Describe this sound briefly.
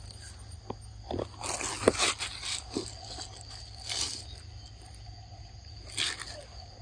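A pig-tailed macaque biting and chewing a piece of fruit: a few short bites spread through.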